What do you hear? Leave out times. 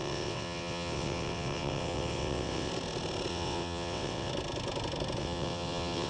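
Year-2000 Yamaha Blaster 200cc two-stroke quad engine with a full aftermarket exhaust, running at steady cruising revs.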